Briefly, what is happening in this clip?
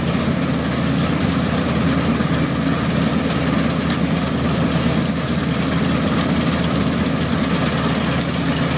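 Dronningborg D1250 combine harvester running while harvesting grain.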